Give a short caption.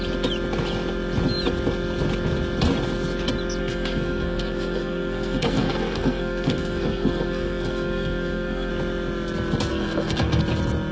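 Egg incubator humming steadily.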